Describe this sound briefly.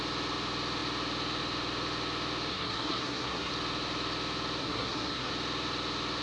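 Concrete mixer truck's diesel engine running steadily, turning the drum as it discharges concrete down the chute.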